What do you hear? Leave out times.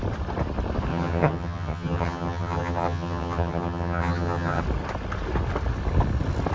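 Wind buffeting the microphone: a steady low rumble broken by frequent short gusts.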